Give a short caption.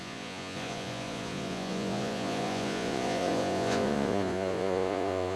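SHURFLO Revolution 12-volt diaphragm water pump running, pushing water from the tank into new PEX lines and building pressure before its pressure switch cuts it off.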